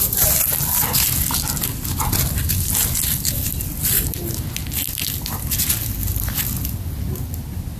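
Footsteps of a person and a dog on dry grass and dead plant debris: scattered crunching, rustling and crackling over a low steady rumble, thinning out near the end.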